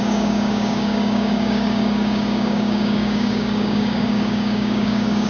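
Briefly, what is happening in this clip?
A steady low hum, even and unchanging throughout.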